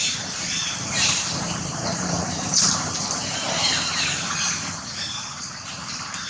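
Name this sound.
animal calls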